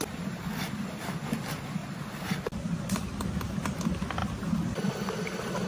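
Scattered light clicks and taps of hands and a machete working wild banana plant material, over steady low background noise that changes abruptly twice, as at cuts between shots.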